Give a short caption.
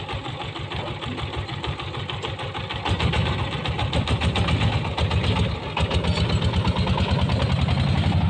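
The 24 hp diesel engine of a homemade dump truck runs with a rapid, even chugging beat.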